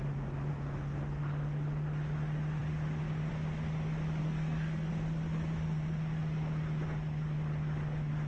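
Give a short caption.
Honda CB300F's single-cylinder engine running at a steady cruise, a constant drone, with wind rushing over the microphone.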